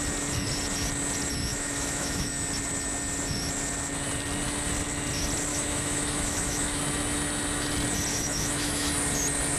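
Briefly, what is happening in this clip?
Electric motor and propeller of a radio-controlled model plane, heard from its onboard camera as a steady hum under heavy wind rush.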